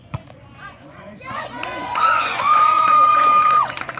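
A volleyball struck once, a sharp hit early on, then players and onlookers cheering and shouting as the rally ends. The loudest sound is one long, high, steady shout held for about a second, which cuts off suddenly just before the end.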